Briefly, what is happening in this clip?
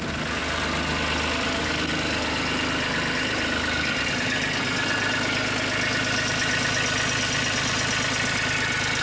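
Kubota B2230 compact tractor's three-cylinder diesel engine idling steadily.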